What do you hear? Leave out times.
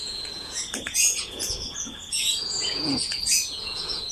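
Tame Eurasian golden oriole calling with rapid short chirps, bunched in quick runs.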